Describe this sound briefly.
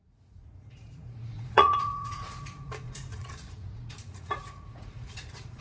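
Kitchenware clinking.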